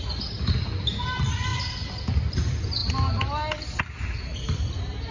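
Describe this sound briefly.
Basketball bouncing on a hardwood gym floor during a game, under shouting from players and spectators that echoes in the gym.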